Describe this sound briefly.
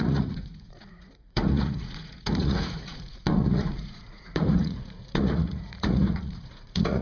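A hammer repeatedly striking the rusted rear wheel arch of a 2001 Chevrolet Silverado, cracking out Bondo body filler and rotten sheet metal.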